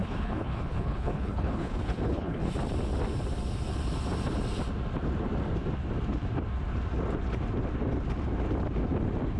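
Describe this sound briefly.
Wind buffeting the microphone of a camera on a racing bicycle at speed, a steady rushing noise.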